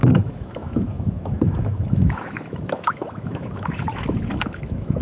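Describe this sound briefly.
Kayak paddling through shallow water: irregular paddle splashes, drips and gurgles of water.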